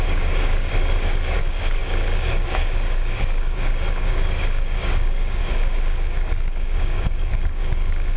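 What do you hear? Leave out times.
Piaggio MP3 three-wheeled scooter riding along a road: its engine running under a steady rush of wind noise, heavy in the low rumble.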